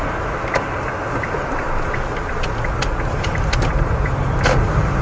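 Steady low rumble of a car's engine and tyres on a wet road, heard from inside the cabin while driving. Scattered light ticks run through it, with one sharper click near the end.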